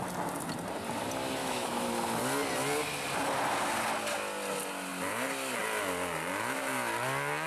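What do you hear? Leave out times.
Rally car engines at full effort.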